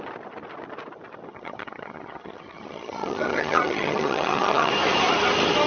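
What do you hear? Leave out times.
Ride noise on board a 1982 Ikarus 280.02 articulated bus filmed at an open window: wind on the microphone and road noise.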